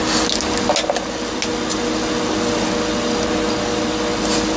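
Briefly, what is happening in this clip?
Steady electrical hum of a fan or room equipment.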